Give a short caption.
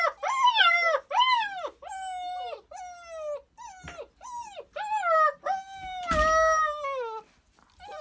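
A litter of nine-week-old puppies whining and yelping, many short high calls that rise and fall in pitch, often several at once.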